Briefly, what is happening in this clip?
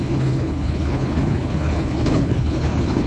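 Scania P310 tow truck's five-cylinder diesel engine running steadily at a constant speed, powering the winch as its cable pulls a heavy machine onto the flatbed.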